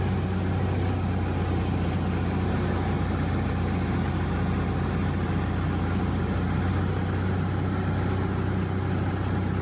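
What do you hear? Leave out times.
Cessna 172's piston engine and propeller running at a steady low hum, heard from inside the cabin in flight, with a rush of airflow noise over it.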